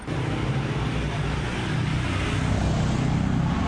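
Electric pump of a roadside petrol dispenser running steadily while fuel is pumped through a hand nozzle into a scooter's tank. It starts abruptly about a quarter second in.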